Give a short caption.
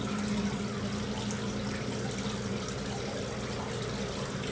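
Running water trickling and splashing, with scattered small drips and clicks over a steady low hum.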